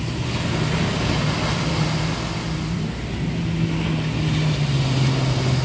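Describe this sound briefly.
Small waves breaking and washing up a sandy beach.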